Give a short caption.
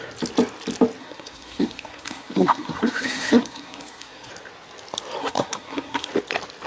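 Close-miked chewing and biting of crispy fried chicken with rice and greens: frequent wet mouth clicks and crunches.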